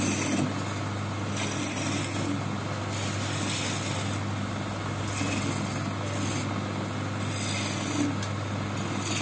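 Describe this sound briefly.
Electric wood lathe running with a steady hum.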